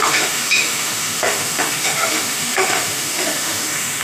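Sliced onions frying in oil with dried red chillies and curry leaves, sizzling steadily while a spatula stirs and scrapes against the metal pot every half-second or so. The scraping stops and the sizzle drops lower about four seconds in.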